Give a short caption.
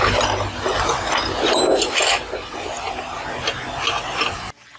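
Clinks, knocks and scraping of metal tools and engine parts being handled on a bare diesel engine block, many sharp clicks in quick succession over a low hum.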